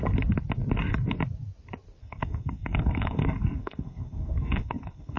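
Footsteps crunching and scraping on loose limestone scree on a steep descent, with small stones shifting and clattering underfoot in an irregular run of knocks over a low rumble.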